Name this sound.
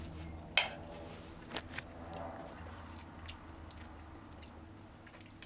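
fork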